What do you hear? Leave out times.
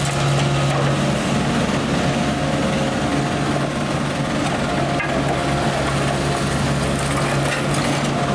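Volvo mini excavator's diesel engine running steadily under hydraulic load, with its bucket scraping and crunching through soil and broken concrete rubble and chunks clattering as loads are dumped.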